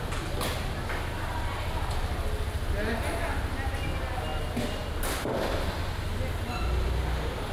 學甲公有市場, Xuejia Dist., Tainan City - Walking in the public market
Walking in the public market, Traditional market block, Traffic sound